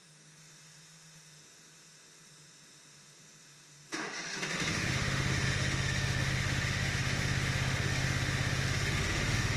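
Vermeer BC700 wood chipper's engine starting about four seconds in, then running steadily and loudly.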